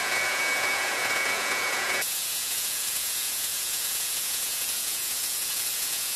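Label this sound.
metal lathe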